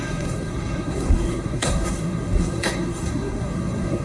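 Metal fork scraping the soft roasted flesh of a spaghetti squash half into strands, with two sharp clicks about a second apart as the fork knocks against the shell or the pan. A steady low hum runs underneath.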